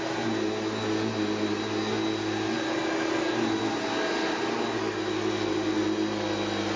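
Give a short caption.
Hoover Turbopower 2 upright vacuum cleaner running in low power over sawdust on carpet.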